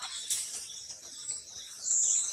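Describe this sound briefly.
Steady high-pitched insect chorus.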